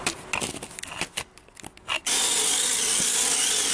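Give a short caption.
A radio-controlled car's electric motor whines and its tyres slide on a concrete floor, the whine wavering up and down with the throttle.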